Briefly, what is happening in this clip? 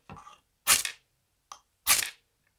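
Ferrocerium rod scraped hard with the flat edge of its striker, again and again: a series of short sharp rasping strikes.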